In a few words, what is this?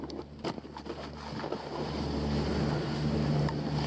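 snowboard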